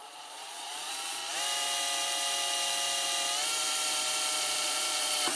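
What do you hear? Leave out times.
An electric drill motor whining as it bores a hole through a metal amplifier chassis.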